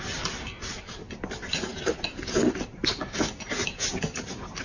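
Close-up eating sounds of people eating rice and stew with chopsticks: irregular chewing, wet mouth clicks and smacks.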